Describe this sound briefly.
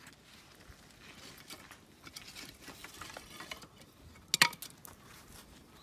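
Freshly lit kindling fire catching in a steel fire pit.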